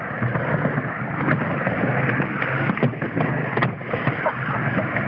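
Skateboard wheels rolling on a mini ramp, a steady rumbling hiss, with a few sharp knocks of boards and trucks hitting the ramp.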